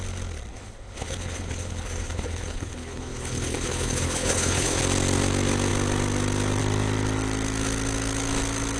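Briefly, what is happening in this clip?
BMW F800ST's parallel-twin engine running through a Blue Flame twin-port exhaust with both baffles in, as the motorcycle rides along.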